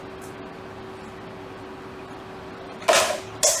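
A faint steady hum, then about three seconds in, two loud, sharp clattering knocks half a second apart as a flexible 3D-printer build plate and its printed plastic parts are handled.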